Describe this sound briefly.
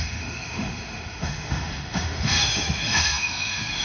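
Container freight train rolling past: a steady low rumble of wagon wheels on the rails.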